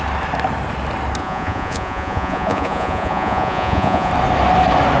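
Stadler FLIRT3 electric multiple unit approaching on the line, its running noise growing steadily louder, with a steady whine that strengthens near the end.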